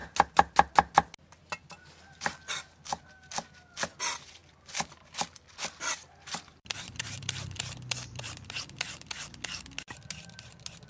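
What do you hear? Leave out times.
A knife chopping on a thick round wooden chopping block, mincing garlic and slicing shallots. A few heavy single chops come first.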